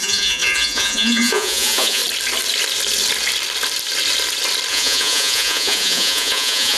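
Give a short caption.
Raw meat pieces on the bone dropped into hot oil in an aluminium pot, sizzling as they fry.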